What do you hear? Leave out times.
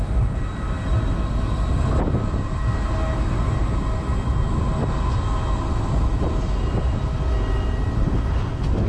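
Open-sided airport shuttle vehicle rolling along, a steady rumble of engine and tyres with wind on the microphone.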